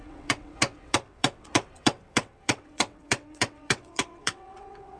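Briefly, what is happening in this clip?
Hammer striking a steel point chisel into a marble block, roughing out the stone.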